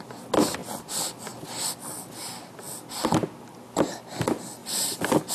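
A baby's short, breathy bursts of breathing between mouthfuls of squash, with a few sharp clicks, the loudest about half a second in.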